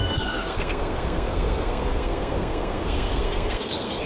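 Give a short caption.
Small songbirds calling outdoors.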